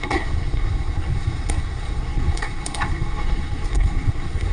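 Irregular clicks of computer keyboard keys and mouse buttons as data is typed into a spreadsheet, about ten light clicks in all, over a low steady room hum.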